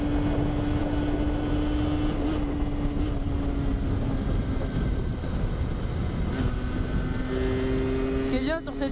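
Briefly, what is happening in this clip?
Rieju MRT 50cc two-stroke single, with its stock exhaust derestricted, running at steady high revs while cruising, over wind noise on the microphone.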